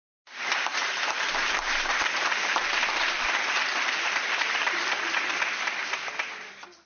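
Crowd applause, a steady even clapping that starts about half a second in and fades out near the end.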